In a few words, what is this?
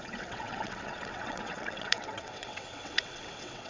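scuba regulator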